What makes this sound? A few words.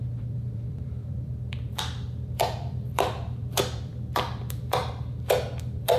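slime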